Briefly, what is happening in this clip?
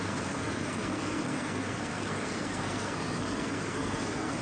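Steady trickle of running water.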